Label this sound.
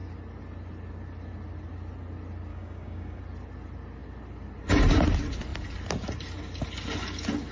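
bang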